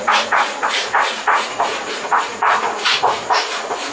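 Chalk writing block capitals on a chalkboard: a quick run of short scratching strokes, about three a second.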